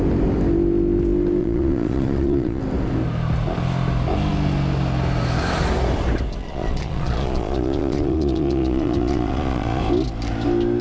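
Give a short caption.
Motorcycle engine running at a steady cruise under a constant low rumble.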